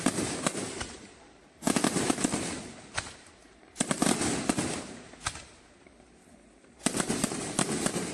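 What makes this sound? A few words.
fireworks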